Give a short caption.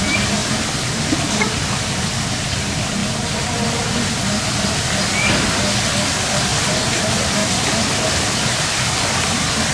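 Steady rushing hiss of running water in a bird enclosure's pool and stream.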